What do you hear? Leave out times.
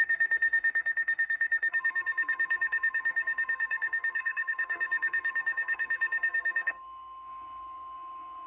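Weather radio going into alert.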